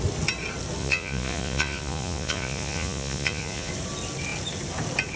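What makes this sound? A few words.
spatula on griddle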